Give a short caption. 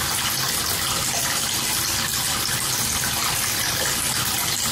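Tap water running in a steady stream from a wall-mounted spout into a white washbasin, splashing and swirling toward the open drain. It is faint and even, mostly a high splashing patter.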